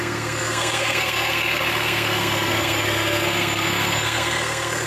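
Turbocharged John Deere 1025R's three-cylinder diesel held steady at idle while straining against a load cell in low range and four-wheel drive. From about a second in until about four seconds in, a hiss of the tyres spinning on the gravel rises over it and fades: the tractor has lost traction at the limit of its pull.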